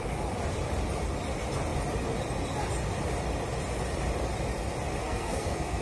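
Container freight train's loaded flat wagons passing at full speed: a steady noise of steel wheels running on the rails.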